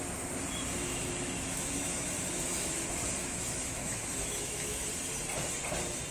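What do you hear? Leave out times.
A 115 series electric train pulling out of the station.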